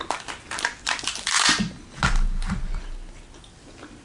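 Snow crab legs being cracked and snapped apart by hand, without scissors: a run of crackling shell snaps. The loudest crack comes about one and a half seconds in, with another just after, then smaller ticks as the shell pieces are picked at.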